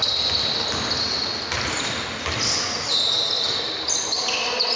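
Basketball bouncing during play, with a run of high-pitched sneaker squeaks that start and stop over it.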